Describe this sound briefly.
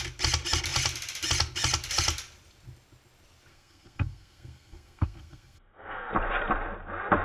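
Footsteps and scuffs on a floor strewn with rubble and peeling plaster, with gear knocking, as a player moves through a derelict corridor.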